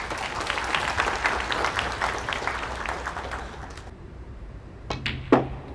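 Audience applauding for about four and a half seconds, then a few sharp clicks of snooker balls near the end.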